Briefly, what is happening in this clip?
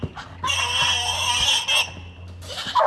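A caught pig squealing in three long, harsh screams while it is being held.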